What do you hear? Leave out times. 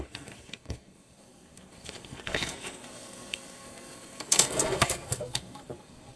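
Paper and small craft tools being handled off-camera: scattered clicks, knocks and rustles.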